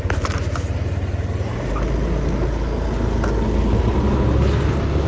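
Yamaha Aerox V2 scooter's single-cylinder engine running at low speed with a pulsing beat. About one and a half seconds in it gets louder and steadier as the scooter accelerates.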